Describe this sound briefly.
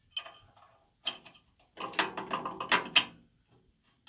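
Loose steel plow part knocking and scraping against a plow's painted steel frame as it is fitted into place: a few separate clanks.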